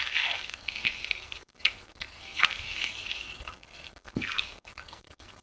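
Small splashes and sloshing of water, coming and going, as a live-frog bait on a long fishing pole's line is jerked along the surface of a weedy swamp pool to draw a strike from snakehead.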